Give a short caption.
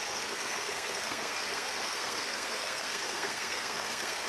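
Shallow stream running over stones and leaf litter: a steady rush of water.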